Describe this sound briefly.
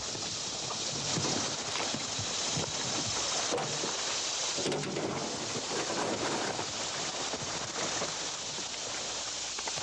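Water splashing and stones crunching underfoot at a rocky river's edge, with irregular knocks and crackles over a steady rush of noise.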